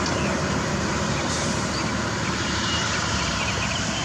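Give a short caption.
Steady low engine and tyre noise of a police sedan driving off down the road.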